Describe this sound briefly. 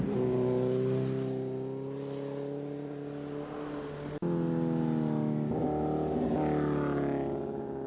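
Motorcycle engines accelerating through a bend, their pitch rising and falling with throttle and gear changes, in several short passes that cut abruptly from one to the next.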